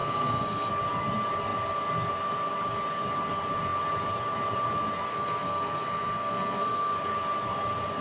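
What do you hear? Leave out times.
Metal lathe running with a steady whine while its carbide tool cuts a small mild-steel part held in the chuck.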